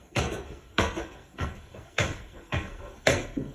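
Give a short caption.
Footsteps climbing the last few wooden stair treads and walking on across the upstairs hall.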